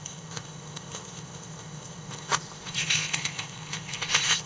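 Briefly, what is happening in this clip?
Scattered light clicks and taps of small metal parts being handled, a transistor with its mica insulator and screws being fitted to an amplifier's heatsink.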